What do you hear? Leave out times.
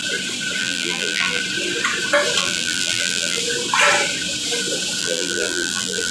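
Stir-frying in a wok over a high-powered burner: a steady rushing hiss from the flame and the sizzling food, with a steady high whine underneath.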